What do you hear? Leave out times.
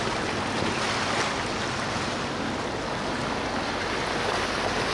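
Steady rushing of waves and wind, with no distinct boat engine standing out.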